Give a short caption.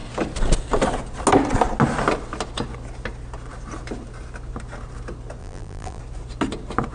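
Rubbing, scraping and scattered clicks of a hand and arm working behind a plastic fender liner, feeling for a hidden headlight bolt.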